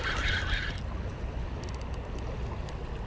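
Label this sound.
fish splashing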